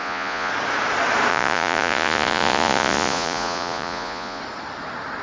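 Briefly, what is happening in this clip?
A single car driving past at about the speed limit.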